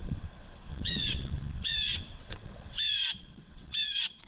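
Blue jay giving four harsh jeer calls, about one a second, the last two loudest.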